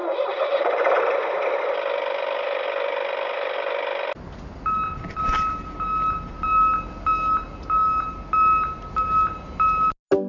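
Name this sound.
tractor engine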